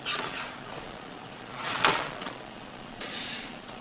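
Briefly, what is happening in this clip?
Scattered knocks and clatter of kitchen utensils and trays over a steady appliance hum.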